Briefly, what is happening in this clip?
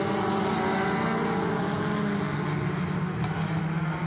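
A pack of compact-class race cars running laps on a dirt oval, many engines at once, their pitches rising and falling as they go around.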